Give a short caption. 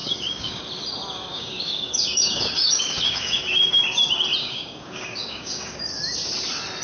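Many woodland songbirds singing at once in a dense spring chorus of overlapping chirps, warbles and trills.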